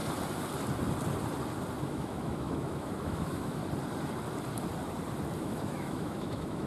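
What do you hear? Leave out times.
Heavy surf breaking and churning, a steady loud rush of water with wind buffeting the microphone.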